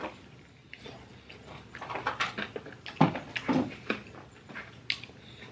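Close-up eating sounds of a person biting and chewing a sauced chicken wing: irregular wet mouth clicks and short chewing noises, a little louder in the middle.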